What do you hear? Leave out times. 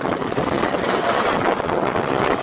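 Helicopter rotor and engine running steadily as it lifts off and climbs away.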